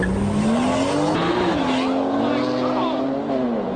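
Two BMW sedans, a 335i and a 340i, launching hard in a street race: the engine note climbs in pitch, drops at a gear change about one and a half seconds in, then holds as the cars pull away.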